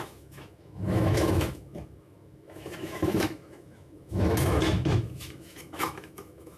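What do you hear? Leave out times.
Kitchen handling sounds: a few separate knocks and clicks.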